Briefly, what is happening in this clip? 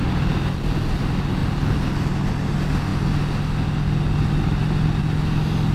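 Vincent Rapide Series C 1000cc V-twin engine running steadily while the motorcycle is ridden at an even pace, with no change in engine pitch, over a steady rush of wind and road noise.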